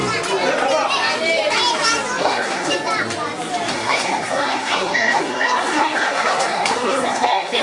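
A roomful of schoolchildren talking at once: a steady babble of many young voices with no single speaker standing out.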